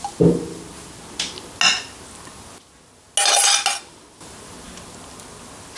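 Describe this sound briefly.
Metal tongs and a serving spoon clinking and scraping against a ceramic plate and metal frying pans as food is plated.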